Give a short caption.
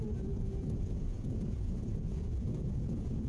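Steady rain on a moving car together with tyre noise on the wet road, heard from inside the cabin: a constant heavy noise with no breaks.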